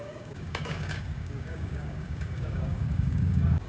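Marinated chicken pieces being handled in a large metal pot, with a couple of sharp metal clicks about a second in as the skewers knock against the pot. Underneath runs a low rumble that grows louder and cuts off suddenly near the end.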